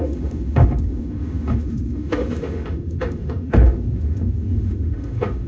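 Wooden wardrobe doors being handled, opened and pushed shut: several knocks and clunks, the loudest about three and a half seconds in.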